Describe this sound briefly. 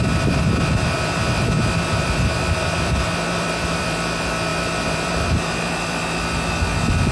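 Central air conditioner's outdoor condensing unit running steadily: compressor and condenser fan making a continuous hum with several steady tones. Irregular low buffeting on the microphone comes and goes over it.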